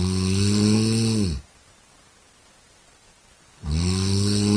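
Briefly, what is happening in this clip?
A person snoring.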